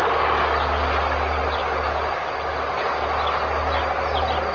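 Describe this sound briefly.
Rural outdoor ambience.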